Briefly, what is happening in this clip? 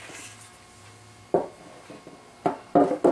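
Wooden bubinga hand planes being set down into a wooden tool tote, knocking and clunking wood on wood.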